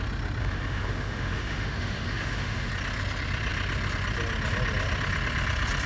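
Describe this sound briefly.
Dump truck engine running steadily as the truck drives along a dirt track, a low even hum that grows a little louder as it comes closer.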